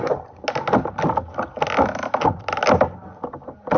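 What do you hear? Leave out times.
Close handling of hard plastic toy packaging and small plastic minifigures: a rapid, irregular run of crackles, clicks and knocks as the figures are pressed out of their plastic trays.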